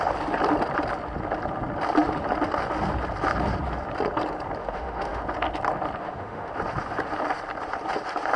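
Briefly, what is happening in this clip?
Mountain bike rolling fast down a leaf-covered dirt singletrack: the tyres run over dry leaves and dirt, and the bike makes frequent clicks and rattles over bumps. The trail is slick under the leaves.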